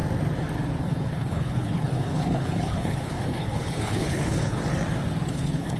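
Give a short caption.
Street traffic.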